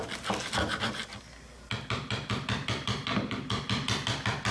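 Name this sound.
screwdriver scraping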